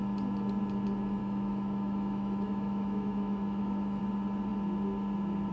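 Steady electrical hum from workshop machinery, one unchanging low tone with fainter higher tones above it, and a few faint light clicks about half a second in.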